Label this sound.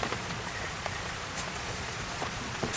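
food handling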